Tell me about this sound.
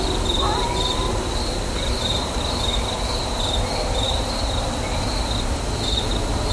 evening sounds with coyote howl and yep mixed with owls and their calls ... beautiful summer evening night sounds